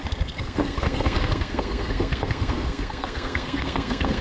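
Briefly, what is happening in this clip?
Enduro mountain bike descending a dirt forest singletrack: tyres rumbling over the ground, the bike rattling and knocking over bumps, and wind buffeting the microphone.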